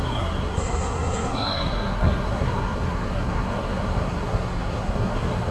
cold spring evening, people cleaning up after an event.
(Sony PCM D50)